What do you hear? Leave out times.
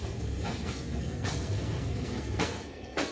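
Two passenger trains crossing on adjacent tracks, heard from the moving train: a steady rumble of wheels on rail and the rush of the other train's coaches going by close alongside.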